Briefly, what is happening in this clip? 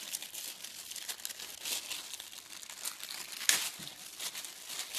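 Thin HDPE plastic accessory bag crinkling and crackling as hands tear it open and pull the opening apart.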